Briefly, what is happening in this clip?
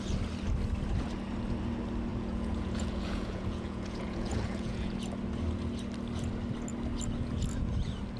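Steady low drone of a motorboat engine.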